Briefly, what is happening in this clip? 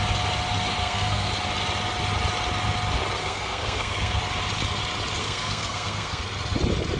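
Agco Allis 9785 tractor running steadily as it pulls a 16-row corn planter.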